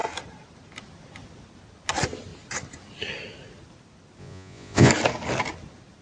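Cardboard box and plastic packaging being handled: scattered light knocks and a brief rustle, with one sharper, louder knock about five seconds in.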